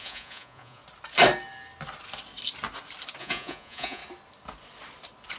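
Kitchen knife and cut pointed cabbage being handled on a wooden cutting board. One sharp metallic clink with a short ring about one and a half seconds in, then soft rustling and light taps.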